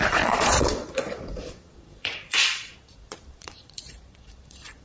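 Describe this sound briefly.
Close handling noises: a few soft clicks.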